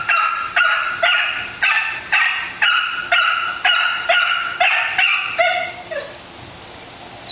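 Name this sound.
dog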